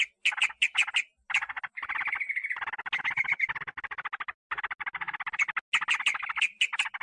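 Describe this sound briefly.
Yellow-vented bulbul (trucukan) calling in rapid chattering notes, played as a lure recording to draw wild birds.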